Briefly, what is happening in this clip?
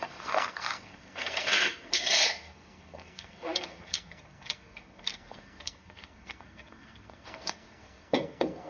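Metal F-clamps and bar clamps being handled and tightened onto a wooden plank: a string of clinks, clicks and rattles.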